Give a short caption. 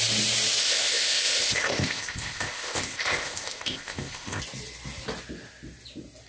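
Chicken fat sizzling in a hot iron kadhai.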